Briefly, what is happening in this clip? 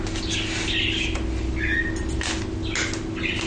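Light handling sounds as a paper sachet of powder is tipped out into a fine metal mesh sieve: a few faint taps and soft rustles, spread out, over a low steady hum.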